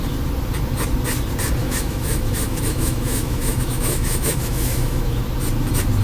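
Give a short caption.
Pencil scratching faintly on drawing paper in a run of short sketching strokes.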